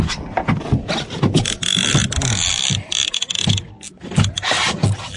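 Conventional saltwater fishing reel being cranked fast by hand, its gears whirring and clicking, with a steady high whine through the middle of it.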